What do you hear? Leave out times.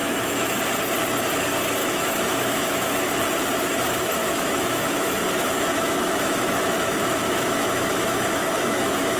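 A large Monarch engine lathe running steadily with the chuck spinning as the tool takes a turning cut on a steel part.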